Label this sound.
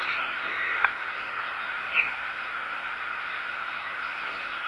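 boat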